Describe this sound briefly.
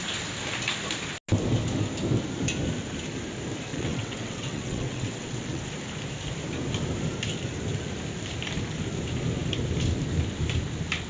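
Heavy rain falling steadily.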